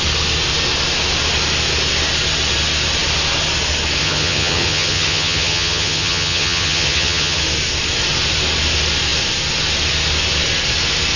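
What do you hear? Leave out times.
Hypertherm 65 plasma torch cutting sheet steel on a CNC plasma table: a steady, loud hiss of the plasma arc and air jet, with a low steady hum underneath.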